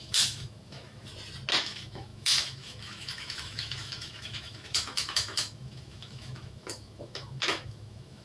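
Thin plastic water bottle being gripped and swirled, its walls giving about ten sharp, irregular clicks and crackles, with a quick run of five a little past halfway.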